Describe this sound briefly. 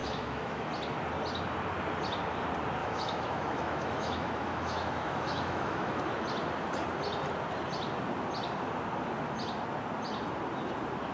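Norfolk Southern freight train's diesel locomotives running as a steady low rumble.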